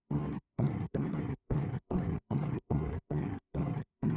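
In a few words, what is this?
soundtrack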